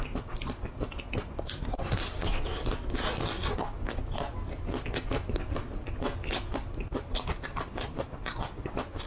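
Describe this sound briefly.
Close-miked biting and chewing of homemade chocolate-coated banana bars studded with nut pieces.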